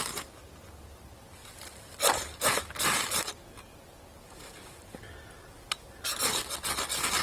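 Ferrocerium rod scraped with a knife blade to throw sparks onto birch bark tinder: short rasping strokes, a couple near the start, three or four around two seconds in, and a quick run of strokes about six seconds in.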